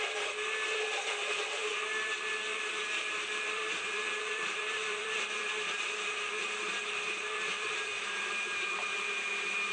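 Electric countertop blender running steadily, blending fruit, papaya seeds and water into juice: an even motor whine that holds one pitch throughout.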